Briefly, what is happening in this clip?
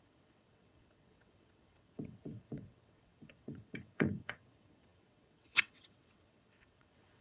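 Small plastic cosmetic bottles and slime containers being handled close to the microphone.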